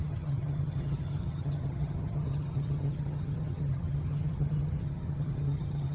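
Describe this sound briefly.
A steady low rumble throughout.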